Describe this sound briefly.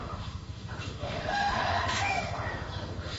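A rooster crowing faintly.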